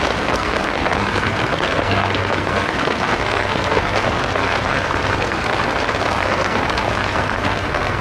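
Crowd applauding: many hand claps blending into a dense, steady patter that eases slightly near the end.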